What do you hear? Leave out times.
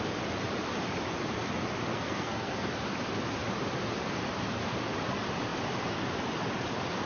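Steady rush of a rocky mountain stream, water running over stones and a small cascade, unbroken throughout.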